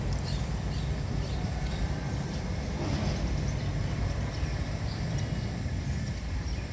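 Outdoor background ambience: a steady low rumble, with a few faint, short high ticks or chirps scattered through it.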